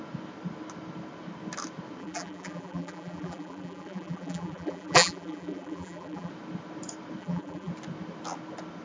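Scattered faint clicks and taps from a worn costume mask being moved, with one sharper, louder click about halfway through, over a faint steady hum.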